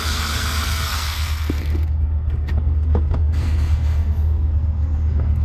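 A loud steady hiss that cuts off about two seconds in, over a steady low hum; after it, a few light knocks and clunks as the valve cover is worked loose and lifted off a 6.0 L LQ4 V8.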